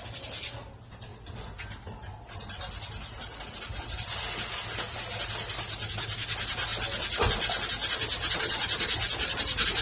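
Mini bike's metal frame tube being hand-sanded: a few short scrapes, then from about two and a half seconds in quick, even back-and-forth scrubbing strokes, about five a second, rubbing down the old paint.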